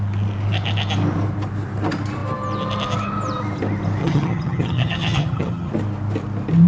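Goats bleating several times.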